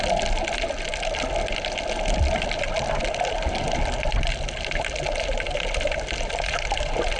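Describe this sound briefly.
Underwater ambience over a shallow reef, heard through a camera's waterproof housing: a steady muffled hiss with many faint crackling clicks throughout, and a few dull low thumps.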